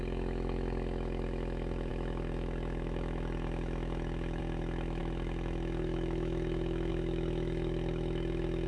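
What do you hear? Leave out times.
2019 Ford Mustang EcoBoost's turbocharged 2.3-litre four-cylinder, heard at its quad tips through the active exhaust, on a cold start.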